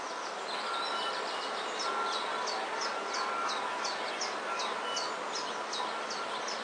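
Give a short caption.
Birds chirping in quick, repeated short calls over a steady background noise with a faint hum.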